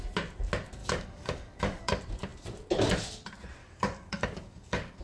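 Kitchen knife chopping potatoes on a cutting board, a quick, uneven run of knocks, about three or four a second.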